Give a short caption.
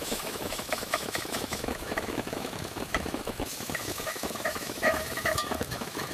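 Steady hiss and patter of rain on a camping tarp, mixed with a steak sizzling in a Lodge cast-iron pan on the burner. A few sharp clicks come from a knife on a steel plate.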